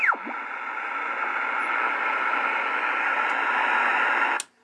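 Realistic SX-190 shortwave receiver's audio: a whistling beat tone sweeps quickly down in pitch as the tuning dial is turned, then gives way to a steady hiss of band static. Near the end the static cuts off suddenly, with two sharp clicks as the band switch is turned.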